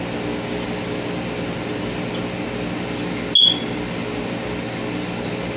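Steady mechanical hum of an aquarium air pump and filter, with one sharp, high click about three and a half seconds in.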